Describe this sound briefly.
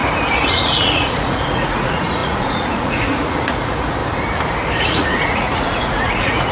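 Small songbirds chirping and singing in short phrases throughout, over a steady outdoor background hiss.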